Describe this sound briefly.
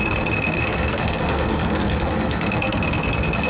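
Steady mechanical hum and rumble of running laboratory equipment, with a faint high whine that comes and goes.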